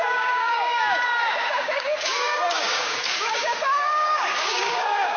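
Two kenjutsu fighters shouting long, drawn-out kiai at each other, their voices overlapping and sliding up and down in pitch. A cluster of sharp knocks about halfway through, and another near the end, as the practice swords strike.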